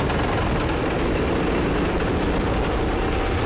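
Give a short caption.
Rental kart engine running hard and loud at racing speed, its pitch repeatedly climbing as it accelerates and dropping back as it slows.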